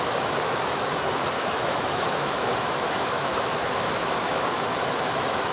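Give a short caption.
River water rushing over a shallow rocky riffle: a steady, even rush with no breaks.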